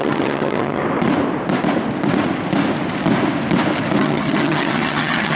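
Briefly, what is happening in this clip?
Aerial mascletà fireworks by Pirotecnia Valenciana: a dense, unbroken barrage of firecracker bangs and crackle bursting overhead in daylight.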